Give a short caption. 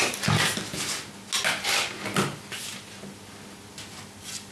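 Cardboard being cut with scissors and handled on a wooden workbench: irregular snips, scrapes and rustles.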